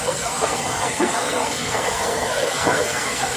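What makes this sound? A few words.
water splashing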